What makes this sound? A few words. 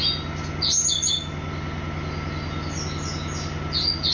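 songbird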